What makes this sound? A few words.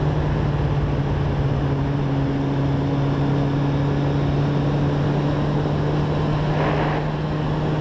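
motorcycle engine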